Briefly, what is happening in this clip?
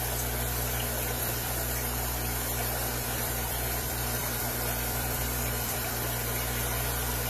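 Aquarium pump running: a steady low hum over an even hiss of moving water.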